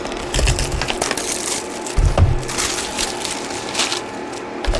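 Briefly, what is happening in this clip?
A trading-card box and its foil card packs being opened by hand: irregular crinkling, tearing and crackling of the wrappers, with quieter spells in between.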